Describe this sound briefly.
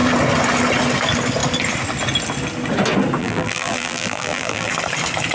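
SANY crawler excavator digging blasted quarry rock: its diesel engine runs under load while the steel bucket scrapes and crunches through broken stone and loose rocks clatter and grind.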